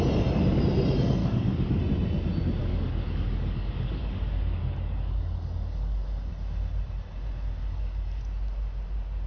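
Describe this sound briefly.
VIA Rail diesel-hauled passenger train approaching and passing.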